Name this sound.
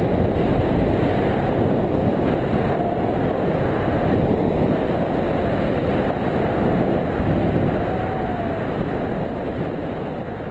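wind noise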